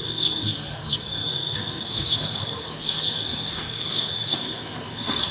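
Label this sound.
insect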